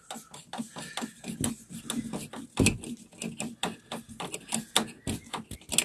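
Screwdriver and metal stay fittings of a motorhome's hinged window clicking and tapping irregularly as the stays are screwed back on.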